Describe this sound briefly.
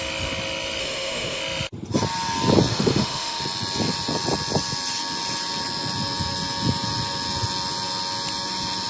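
High-pressure washer running steadily, its pump motor whining at a fixed pitch while the water jet hisses against concrete blocks.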